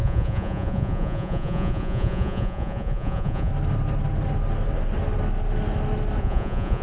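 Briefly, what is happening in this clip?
Motor grader's diesel engine running steadily, a loud low rumble.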